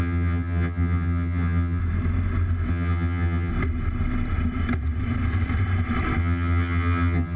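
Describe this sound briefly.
Motorcycle engine running steadily at cruising speed on the road, with wind rush.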